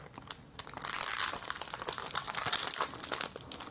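Crinkling and rustling of CD packaging being opened and handled, with scattered small clicks; the rustle grows louder about a second in.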